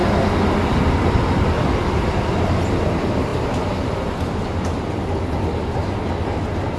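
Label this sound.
traffic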